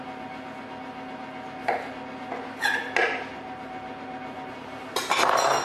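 Broccoli being cut into florets and handled on a kitchen worktop: a few short knocks and clinks about one and a half and two and a half seconds in, then a louder, longer clatter near the end, over a steady background hum.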